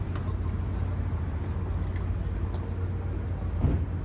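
Steady low rumble of a docked passenger ferry's engine, under the light clicks and rattles of bicycles and the murmur of a disembarking crowd, with one thump about four seconds in.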